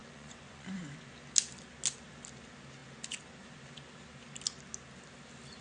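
Eating crab legs: sucking and chewing crab meat close to the microphone, with a few sharp clicks of shell and fingers about one and a half, two, three and four and a half seconds in.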